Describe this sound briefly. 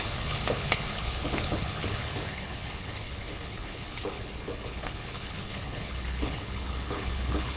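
Sliced onions sizzling steadily in plenty of hot oil in a pan, frying toward brown, with a wooden spatula now and then scraping and tapping against the pan as they are stirred.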